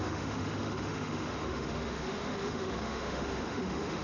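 Wastewater in a sewage treatment plant's aeration tank churning steadily as blower air bubbles up through it, over a constant low machine hum.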